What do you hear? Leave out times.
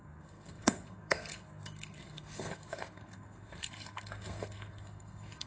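Handling noise from a metal toy pistol and its holster: scattered sharp clicks and knocks.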